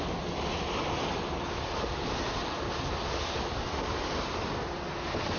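Motorboat under way: a steady rush of water and wake spray along the hull over the running engine, with wind buffeting the microphone.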